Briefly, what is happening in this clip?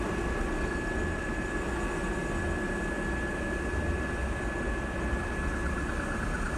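Drill boring a hole through steel flat bar with a twist bit, running steadily while cutting, with a thin high tone held throughout.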